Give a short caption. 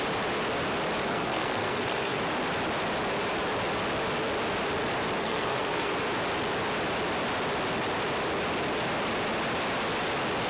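RC Tiger Moth model biplane in flight, its motor and propeller heard from a camera on board.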